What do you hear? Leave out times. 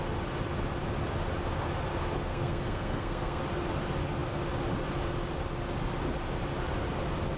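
Bus engine and road noise heard from the driver's seat while cruising on a highway: a steady drone with a constant hum.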